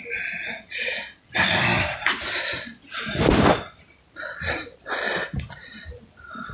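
A person's short breathy mouth sounds and gasps, voiced as the plush character eating ice cream, broken up by pauses. About three and a half seconds in there is one sharp bump.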